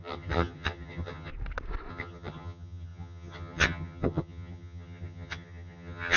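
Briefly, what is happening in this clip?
Close handling noise on a body-worn camera: rubbing and knocks against rope and gear, many sharp clicks over a constant low rumble.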